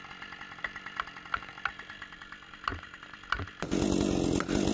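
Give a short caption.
Husqvarna 545 two-stroke chainsaw revved in bursts, its pitch rising and wavering.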